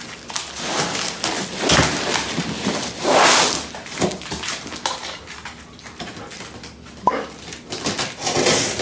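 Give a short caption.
A large cardboard shipping box being opened and handled.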